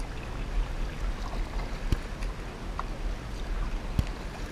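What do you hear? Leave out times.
A kayak being paddled with a double-bladed paddle: blades dipping and pulling through the water in an even rhythm.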